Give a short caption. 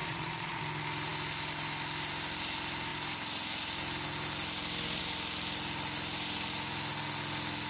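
Power tool fitted with a metal wire brush running steadily against a narrowboat's window frame, scouring off rust and flaky paint.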